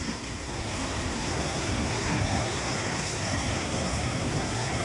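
Moving river ice during spring breakup: broken ice slabs grinding and scraping against each other and the bank as the ice sheet moves downstream, a loud, steady rushing noise.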